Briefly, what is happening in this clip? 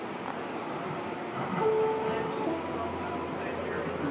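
A Calgary CTrain light-rail car running between stations, heard from inside.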